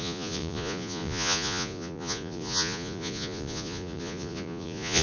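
Thin disposable plastic piping bag crinkling as it is handled and its tip is cut with scissors. A louder sharp sound comes about four and a half seconds in.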